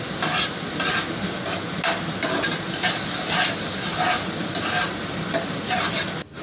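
Spice masala sizzling as it fries in oil in a non-stick pan, with a spatula scraping and stirring it in repeated strokes. The sound cuts out for an instant about six seconds in.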